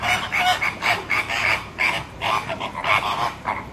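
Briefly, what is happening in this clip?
Flock of flamingos honking.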